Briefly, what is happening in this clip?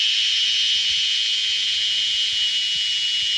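A cicada chorus in tropical forest.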